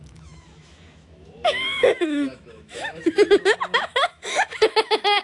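A loud shout about one and a half seconds in, then people laughing in quick, repeated bursts.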